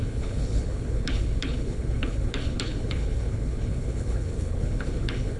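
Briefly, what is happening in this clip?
Chalk tapping and scraping on a blackboard as an equation is written: an irregular string of short, sharp clicks over a steady low rumble of room noise.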